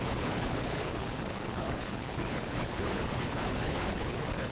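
Steady loud hiss from an FM receiver (an SDRplay RSP-DX tuned to the ISS 2-metre downlink on 145.800 MHz) with its squelch open and no usable voice signal coming through.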